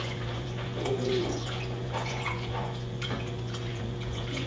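Chicken stock poured from a plastic measuring jug into a saucepan of rice, a steady splashing trickle of liquid with a few light clicks.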